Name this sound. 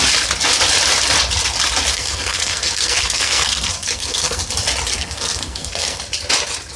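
plastic bag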